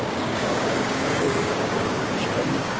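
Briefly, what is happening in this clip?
Steady city street traffic: cars and a truck passing on the road, making a continuous rumble and hiss, with faint talk underneath.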